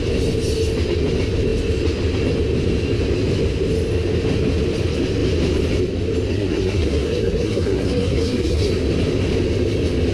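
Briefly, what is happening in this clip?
Freight cars of a CN manifest train rolling past: a loud, steady rumble of steel wheels on rail that goes on without a break.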